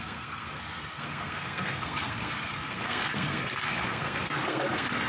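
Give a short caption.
JCB backhoe loader's diesel engine running under load while its backhoe bucket breaks down a brick wall.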